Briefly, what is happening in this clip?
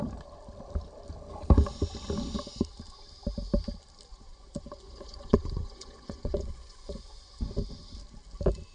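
Underwater sound picked up through a camera housing: a scuba diver's regulator breathing.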